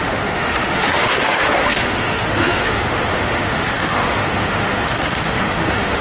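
Lake water splashing briefly about half a second in, then faint sloshing and small knocks over a steady hiss.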